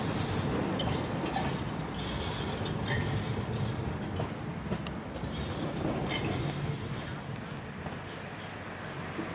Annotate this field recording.
Morning ambience, sunny day. Tech Note : Sony PCM-D100 internal microphones, XY position.